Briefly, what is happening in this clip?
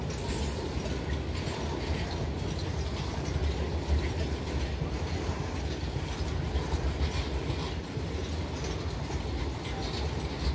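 Double-stack container wagons of a freight train rolling past, a steady low rumble with wheels clicking over rail joints.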